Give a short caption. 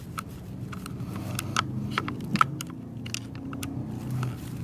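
A hand tool turning out a small screw that holds an electric dirt bike's throttle box: irregular metal clicks and scrapes as the screw is loosened.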